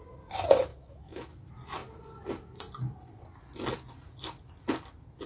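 Crunchy chewing of crispy deep-fried battered onion: a loud bite about half a second in, then a run of crunches every half second or so.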